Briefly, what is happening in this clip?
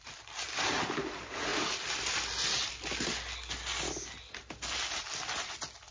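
Packing stuffing and a nylon backpack rustling and crinkling in irregular bursts as they are handled and the stuffing is pulled out.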